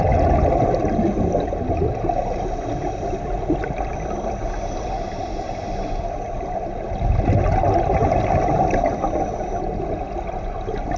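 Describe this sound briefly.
Underwater sound of scuba breathing: a steady dull low rush.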